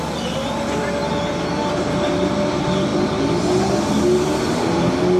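Southern Class 313 electric multiple unit pulling away from the platform, its traction motor whine slowly rising in pitch as it gathers speed over a steady rumble of wheels on the rails.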